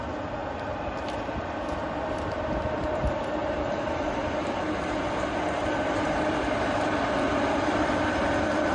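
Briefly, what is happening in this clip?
JNR EF64 0-series electric locomotive running light at walking pace, its blowers giving a steady hum with several constant tones over a low rumble.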